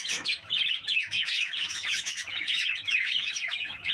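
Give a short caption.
Budgerigars chattering and squawking.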